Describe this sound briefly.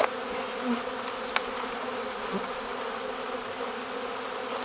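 Steady buzz of many honeybees flying around open hives, the agitated air of a robbing situation starting in the apiary. Single bees buzz close past now and then, and there are a few light knocks.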